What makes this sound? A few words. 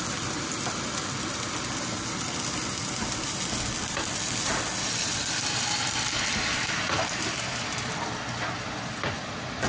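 frying food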